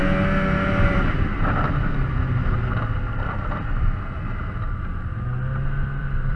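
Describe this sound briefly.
An engine running steadily.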